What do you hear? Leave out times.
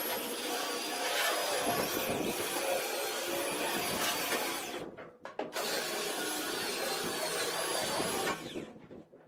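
Handheld belt sander with a heavy-grit belt sanding metal, running steadily with a thin high whine.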